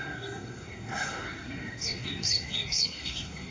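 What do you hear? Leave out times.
European pied flycatcher calling.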